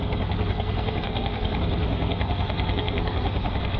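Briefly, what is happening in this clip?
A fishing boat's engine running loud and steady at close range.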